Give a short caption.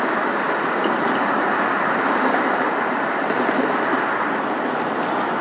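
A steady, distant wash of vehicle noise at an even level, with a few faint bird chirps.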